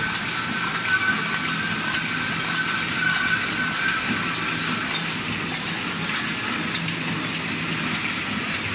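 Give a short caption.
Automatic horizontal flow-wrapping machine running, wrapping single plastic cups in film: a steady mechanical clatter with fast, even ticking and a low hum.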